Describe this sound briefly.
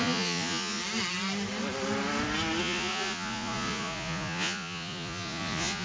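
Several small 50cc two-stroke motocross bikes racing, their engines revving up and down over and over, several at once at different pitches.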